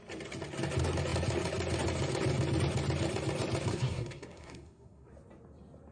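Domestic sewing machine stitching lace onto a blouse neckline: it picks up speed within the first second, runs fast and steady, then slows and stops about four and a half seconds in.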